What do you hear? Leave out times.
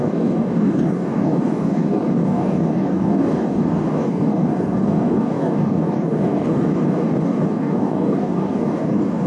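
Steady cabin roar of an Airbus A320-232 at cruise, with engine and airflow noise, heard inside the cabin from a window seat behind the wing.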